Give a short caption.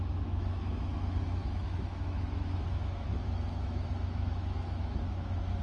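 Diesel engines of a wheeled excavator and farm tractors running, a steady low rumble, with their pitch shifting now and then as they work.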